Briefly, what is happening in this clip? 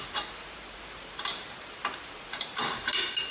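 Scattered metallic clicks and taps of a wrench working a steel brake line fitting on a car's front strut, irregularly spaced.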